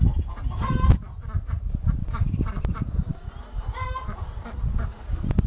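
Chickens and ducks calling: clucking and quacking, with two louder calls about half a second in and again about three and a half seconds in.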